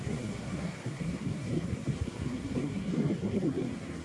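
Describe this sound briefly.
Wind buffeting the microphone over the rush of ocean surf on a beach.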